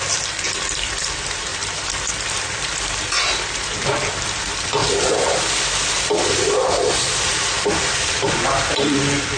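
Wooden spoon stirring and tossing penne pasta in a nonstick pot over a frying sizzle, with repeated scrapes and knocks of the spoon that come more often from about three seconds in.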